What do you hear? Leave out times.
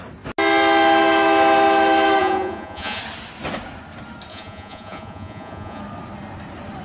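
Freight train rumbling past.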